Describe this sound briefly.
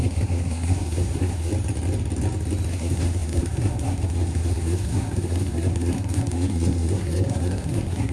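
An engine running with a loud, steady low drone that holds one pitch throughout.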